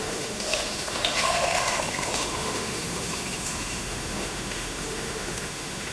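Hot broth poured from a glass measuring cup into a quart mason jar: a faint, steady trickle of liquid, a little stronger between about one and two and a half seconds in.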